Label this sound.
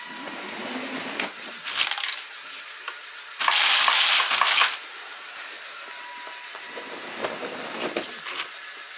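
Lego pieces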